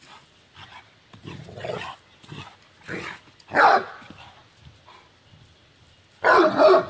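Great Dane barking in play: a few quieter woofs, then a loud bark just before four seconds in and two loud barks in quick succession near the end.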